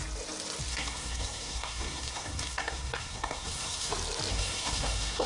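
Freshly sliced onions sizzling in hot oil in a metal pot as they begin to fry, stirred with a wooden spoon that taps against the pot now and then.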